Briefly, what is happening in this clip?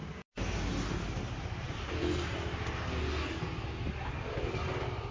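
Motor vehicle engines running on the street, a steady low rumble.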